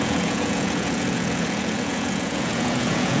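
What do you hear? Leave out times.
Jeep 4.6-litre stroker straight-six running on an engine dyno.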